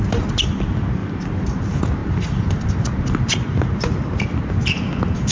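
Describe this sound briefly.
Tennis rally on a hard court.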